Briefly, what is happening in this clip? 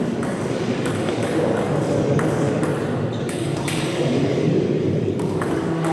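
Table tennis ball bouncing in irregular sharp clicks between points, over a murmur of voices in the hall.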